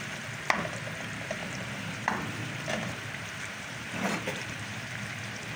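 Spice-marinated fish pieces shallow-frying in hot oil in a pan: a steady sizzle with a few sharp pops of spitting oil.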